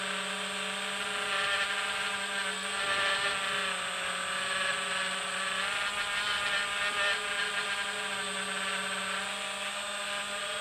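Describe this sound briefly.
Steady electric motor and propeller whine of a radio-controlled FPV aircraft, heard from its onboard camera.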